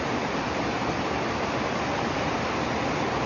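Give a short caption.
Floodwater rushing over a low rock-ledge cascade in a steady, dense rush: a creek rising in a flash flood, the flow swelling and spilling over the rock slab.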